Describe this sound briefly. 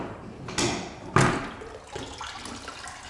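Painting gear being shifted about: scraping and rustling.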